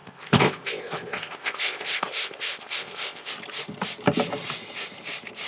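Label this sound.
spray bottle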